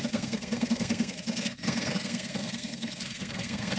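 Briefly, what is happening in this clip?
Hand file rasping back and forth over a hatchet head, trimming the protruding wooden wedge and pin flush with the top of the eye.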